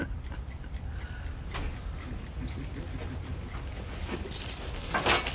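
A clock ticking faintly in a quiet room, with a low steady hum underneath. Near the end come a couple of brief rustling noises.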